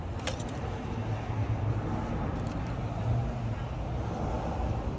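Steady low vehicle rumble, with one sharp click about half a second in.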